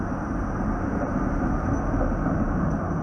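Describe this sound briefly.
1947 PCC streetcar No. 1060 rolling past close by.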